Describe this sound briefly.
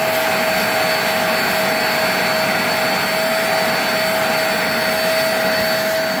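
Vax Platinum SpotWash upholstery spot cleaner's suction motor running steadily, with a steady whine over the rush of air, while its brush nozzle is worked over a fabric sofa cushion.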